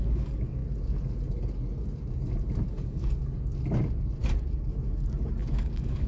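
Steady low rumble of a moving car's engine and road noise, heard from inside the cabin, with a faint click about four and a half seconds in.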